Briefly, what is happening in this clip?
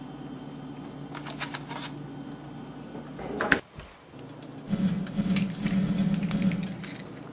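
Household handling noises: a few thumps and rustles.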